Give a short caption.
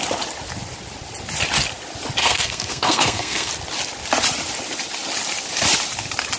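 Irregular knocks, clatter and rustling from a bamboo pole being carried and handled among coconut palm fronds, with a person's voice at times.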